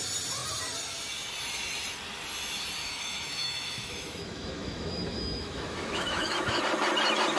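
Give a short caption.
Handheld angle grinder grinding the broken end of a steel worm shaft: a steady, high-pitched grinding.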